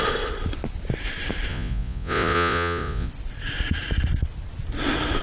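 A person breathing rhythmically, in and out about once every second and a half, with scattered low thumps.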